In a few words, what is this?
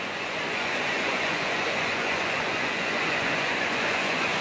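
rainstorm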